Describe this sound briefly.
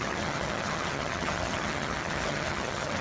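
Steady, even rushing noise with no distinct events, the same hiss that lies under the speech on either side.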